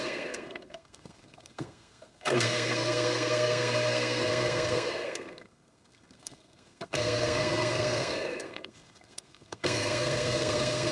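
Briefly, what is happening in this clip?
Metal lathe's electric motor driving the spindle through a 3D-printed TPU flat belt, switched on and off in short runs.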